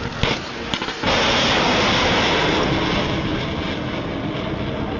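Surface-to-air missile launch: a few sharp cracks, then about a second in the sudden loud rushing roar of the rocket motor, which slowly fades as the missile climbs away.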